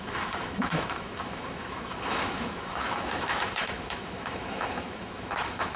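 Light clicks and rustles of beaded metal craft wire being twisted by hand, with small beads ticking against each other and the wire. The clicks are irregular, a few sharper ticks standing out.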